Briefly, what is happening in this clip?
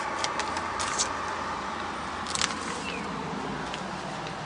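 Sharp snips and clicks of scissors and the crackle of cardboard and paper packaging as a small package is cut open and unwrapped by hand, over a steady background hum.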